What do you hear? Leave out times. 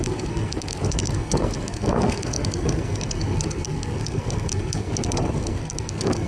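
Riding a road bike: steady wind noise on the microphone and tyre noise on the road, with frequent short clicks and rattles from the bike.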